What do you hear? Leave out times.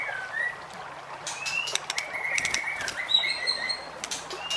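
White-rumped shama (murai batu) singing: varied whistled phrases that rise and fall, mixed with fast trills and sharp clicking notes.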